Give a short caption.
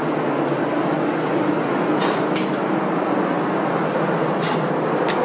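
Container ship engine-room machinery running: a loud, steady din with a low hum, and a few sharp clicks now and then.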